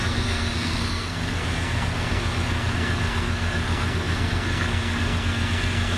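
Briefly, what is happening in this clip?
TIG welding on a 2-inch steel pipe joint: the arc's steady hiss over the low, even hum of the welding setup, with a faint high whistle.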